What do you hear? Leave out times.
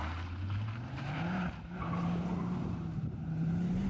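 Ford Focus RS's turbocharged five-cylinder engine accelerating hard past the roadside several times. Its note climbs, drops sharply at each gear change and climbs again.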